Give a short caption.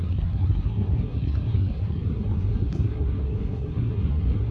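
Steady low outdoor rumble with no distinct event; the crossing is quiet, with no bells or train.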